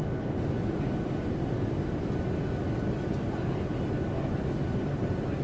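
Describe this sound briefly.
Airliner cabin noise in flight: a steady low rumble of engines and airflow, with a faint thin high whine held throughout.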